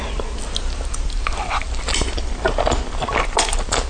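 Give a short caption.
Close-miked eating of spicy instant noodles.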